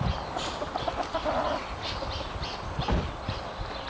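Farmyard fowl calling while feeding: a steady run of soft, high peeps with a short spell of clucking midway. A single sharp thump comes about three seconds in.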